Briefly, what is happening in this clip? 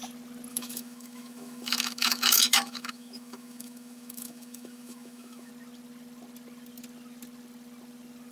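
Scattered metallic clinks, taps and scrapes of hand tools and engine parts while diesel injectors are refitted into an Isuzu 6WG1 cylinder head.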